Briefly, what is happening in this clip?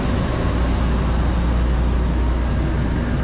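Wind blowing over the microphone on an open ship deck at sea: a loud, steady rumble with hiss.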